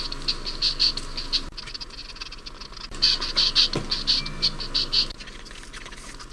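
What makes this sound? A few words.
scratching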